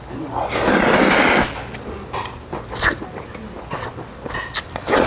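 A person slurping cold buckwheat noodles from a bowl of broth: two long slurps about four seconds apart, with a few small chewing clicks between them.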